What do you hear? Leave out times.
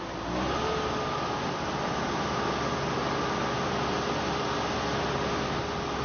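Caterpillar TL1055 telehandler's diesel engine running as the machine moves.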